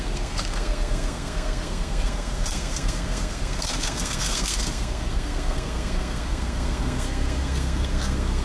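Low, steady rumble of engine and tyre noise heard from inside a moving Jeep's cabin, with a few brief clicks about three and a half seconds in.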